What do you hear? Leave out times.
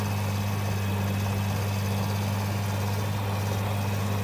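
Tractor engine running steadily while pulling a field cultivator, a constant low hum.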